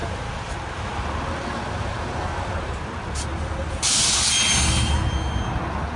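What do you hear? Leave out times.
New Flyer XN40 natural-gas transit bus running at low speed.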